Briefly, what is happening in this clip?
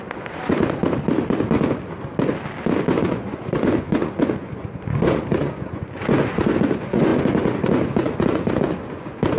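Fireworks display.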